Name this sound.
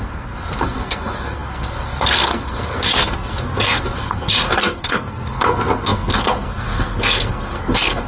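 ratchet wrench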